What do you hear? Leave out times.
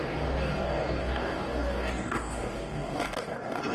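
Skateboard wheels rolling over asphalt with a steady low rumble and a few sharp clicks.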